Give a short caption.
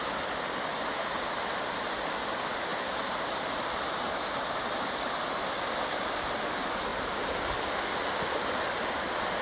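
Steady rush of a small creek cascading over mossy rocks, swelling gradually louder as it comes closer.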